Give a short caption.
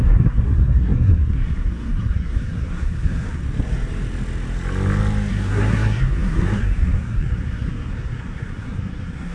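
Wind rumbling on the microphone of a moving scooter, with the scooter's small engine running underneath.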